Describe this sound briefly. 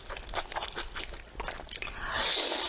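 A person slurping spicy instant noodles, with about eight loud slurps spread through, and wet chewing and crunching clicks in between.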